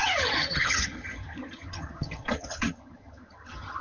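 Tent-camper entry door being unlatched and swung open: a short rush of rustling noise with a brief falling squeak at the start, then two sharp clicks about two and a half seconds in.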